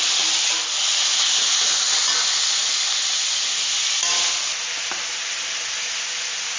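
Chopped vegetables sizzling in hot oil in a steel kadhai, with a few scrapes and taps of a perforated metal spoon as they are stirred. The stirring stops about five seconds in and the sizzle carries on a little quieter.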